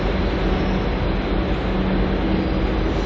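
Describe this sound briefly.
V/Line N class diesel locomotive running into the station hauling passenger carriages: a steady diesel engine drone with wheel and rail noise.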